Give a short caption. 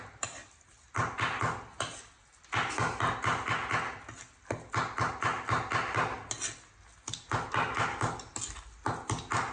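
A broad cleaver chopping on a wooden board, mincing raw prahok (fermented fish paste) with green herbs.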